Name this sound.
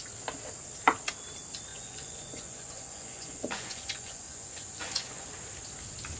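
chopsticks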